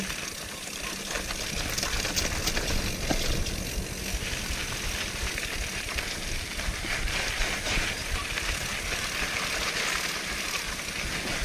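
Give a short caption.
Wind buffeting the microphone of a mountain bike ride down a dirt trail, a steady rumble with tyre noise and occasional clicks and rattles from the bike.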